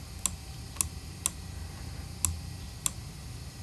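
About five faint, sharp clicks from the iBook G3 clamshell laptop, spaced unevenly, as the web page is scrolled back up.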